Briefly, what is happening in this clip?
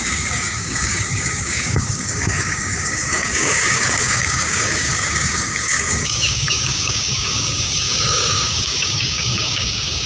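Footsteps crunching on dry fallen leaves and twigs, and plant stems and grass blades rustling as they are pushed aside and handled.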